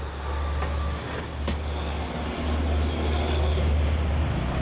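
Motor vehicle engine and road traffic: a steady low engine hum that swells in the middle, with one sharp click about one and a half seconds in.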